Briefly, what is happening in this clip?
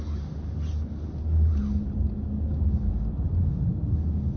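Car driving on a snow-covered road, heard from inside the cabin: a steady low rumble of engine and tyres.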